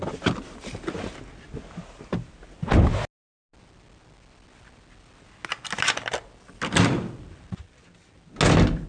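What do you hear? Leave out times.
Doors being worked.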